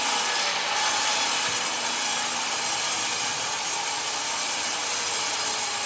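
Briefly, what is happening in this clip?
Large vertical band saw running and resawing a wooden plank lengthwise: a steady machine hum under the rasp of the blade cutting through the wood.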